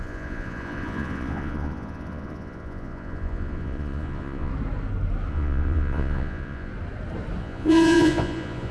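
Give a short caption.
A train horn sounds one short blast.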